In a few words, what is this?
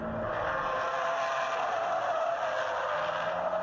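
tire squeal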